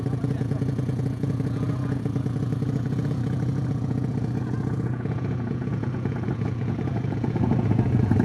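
Motorcycle engine running steadily with a fast, even firing beat, growing louder about seven and a half seconds in as the bike comes closer.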